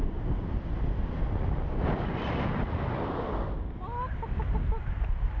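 Wind buffeting the microphone of a camera on a paraglider in flight, a steady heavy rumble. About three and a half seconds in comes a short rising tone followed by a quick run of brief high beeps.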